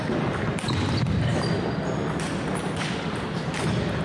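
Table tennis ball clicking off bats and the table in a doubles rally, a few sharp clicks about a second in, over the steady murmur of a busy hall.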